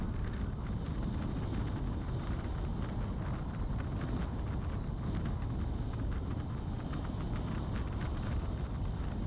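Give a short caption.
Steady wind buffeting on the microphone over the road and engine noise of a moving vehicle.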